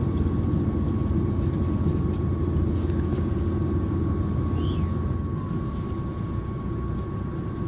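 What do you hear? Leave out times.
Running noise of a KiHa 261 series diesel limited express train heard inside the carriage.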